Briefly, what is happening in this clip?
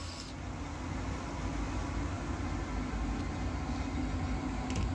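A steady low mechanical hum.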